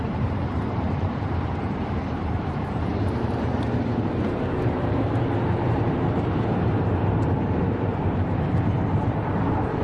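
Steady low rumble of road noise inside a moving car's cabin.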